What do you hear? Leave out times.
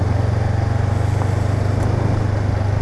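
Honda CB500X's 471 cc parallel-twin engine running at a steady, even note while the motorcycle rides along a gravel track.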